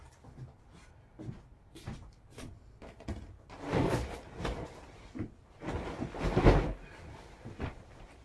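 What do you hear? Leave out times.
Bedding being handled as a bed is made: a duvet and pillows swishing and rustling as they are shaken out and dropped.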